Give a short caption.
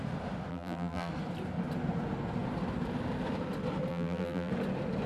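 Gulmarg Gondola cabin running uphill along its cable, heard from inside.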